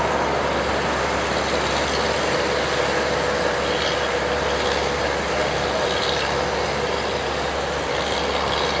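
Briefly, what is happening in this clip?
Steady rush of surf and wind over rough open water.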